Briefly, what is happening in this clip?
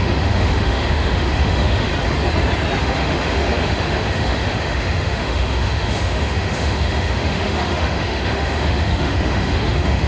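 Loaded freight cars (tank cars and covered hoppers) rolling past: a steady, loud rumble of steel wheels on rail with a faint high squeal of the wheels above it.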